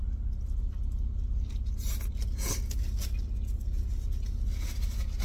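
Aluminum foil wrapper crinkling in a few short crackles about one and a half to two and a half seconds in, over a steady low hum.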